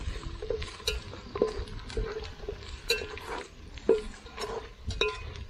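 Metal spoon stirring food in a stainless steel pot, clinking against the pot's sides in short ringing taps about twice a second.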